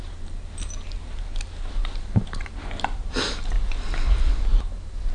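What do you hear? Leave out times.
Young Dobermann chewing and mouthing a plush toy: irregular soft rustles and small clicks, over a steady low hum.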